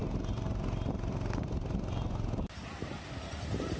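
Motorcycle engines running steadily in a low rumble, with voices mixed in. After nearly three seconds the sound cuts suddenly to a quieter mix of motorbikes moving slowly and people's voices.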